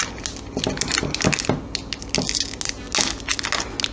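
Wrapper of an individually wrapped Lotte hard milk candy crinkling and crackling in short, irregular bursts as it is twisted and pulled open by hand.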